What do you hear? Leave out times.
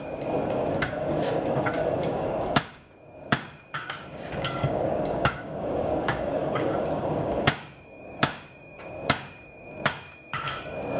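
Hand hammer striking a steel drift driven through the red-hot eye of a hatchet head set over a hole in a swage block, opening up the eye. The blows come in several quick rounds, many of them ringing with a high tone. Between rounds there is a steady rushing noise.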